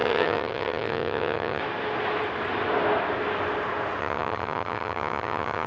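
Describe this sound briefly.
Boeing 777-300ER's GE90 turbofan engines passing close on final approach.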